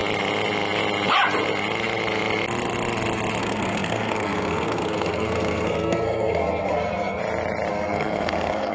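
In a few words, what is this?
RC car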